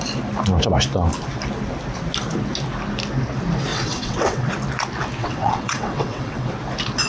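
Close-up eating sounds: biting and chewing crispy potato pancake, with sharp clicks of metal chopsticks against the plates and pan. A short voice-like hum comes about half a second in.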